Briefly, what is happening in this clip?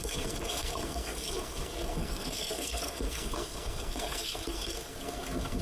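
Rinsing basmati rice in a saucepan at a kitchen sink. Cloudy, starchy water is poured off into the sink, and a tap runs into the pot while a hand swishes the grains.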